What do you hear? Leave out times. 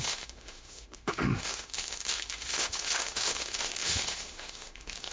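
Foil wrappers of 2019 Panini Legacy football card packs being torn open and crinkled by hand, in irregular bursts of crackling.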